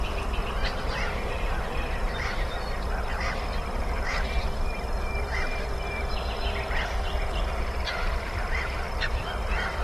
00:25 Berlin, Buch, Moorlinse - pond, wetland ambience
Deutschland, 30 May 2022, ~00:00